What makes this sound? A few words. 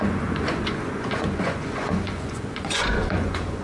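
bicycle wheel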